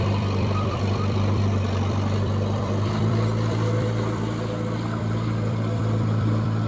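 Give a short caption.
Small crawler bulldozer's diesel engine running under load.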